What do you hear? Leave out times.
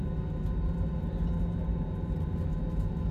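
Steady jet-airliner cabin noise during taxi: low rumble with an even hum from the engines at taxi power, heard from inside the cabin over the wing.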